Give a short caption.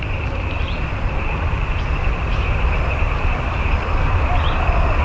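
Rural outdoor ambience: a steady high insect drone, with a few short faint chirps over it and a low rumble of wind on the microphone.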